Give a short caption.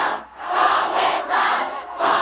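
A large crowd shouting a chant in unison, most likely 'bomb', over and over.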